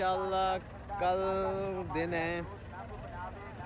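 A man's voice calling out in long, drawn-out held syllables, chant-like, with short breaks between the calls: voice only.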